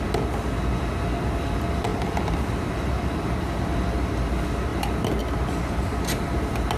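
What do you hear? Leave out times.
Shrink sleeve labeling machine running with a steady mechanical hum.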